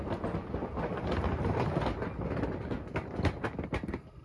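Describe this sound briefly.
Motorcycle crossing a steel bridge, the deck rattling and clattering under the wheels in a rapid run of knocks over the engine's running.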